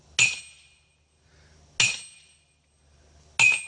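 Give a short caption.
A sledgehammer driving a steel greenhouse ground post into the ground by brute force.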